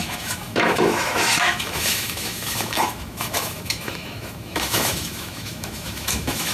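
Plastic wrapping and cardboard packaging being handled: a run of rustles, scrapes and light knocks, the loudest about one and a half seconds in.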